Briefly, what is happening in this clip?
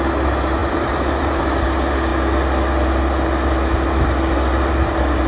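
Caterpillar hydraulic excavator's diesel engine running under load while it digs soil: a steady drone with a constant hum and a deep rumble.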